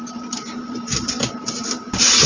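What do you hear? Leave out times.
Scissors snipping and tapping at the packing tape of a cardboard box, short scattered clicks.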